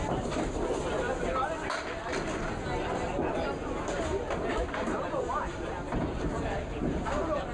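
Candlepin bowling alley ambience: low background chatter of players and spectators, with scattered knocks and clatter from balls and pins. The sharpest knock comes about two seconds in.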